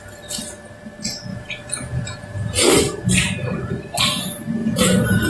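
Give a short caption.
Fingers mixing rice with chicken curry gravy on a steel plate: soft wet squishing and scattered clicks.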